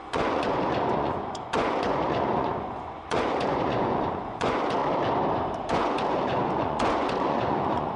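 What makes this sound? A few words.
pistol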